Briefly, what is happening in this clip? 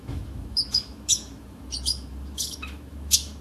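Pacific parrotlet chirping: a long string of short, high calls.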